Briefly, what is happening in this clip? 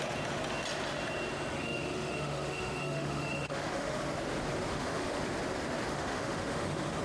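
STILL RX20 electric forklifts running through a large hall: a steady mechanical hum and whir.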